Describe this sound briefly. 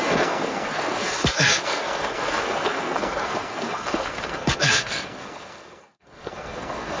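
Water splashing and sloshing around people wading and swimming, a steady rushing noise.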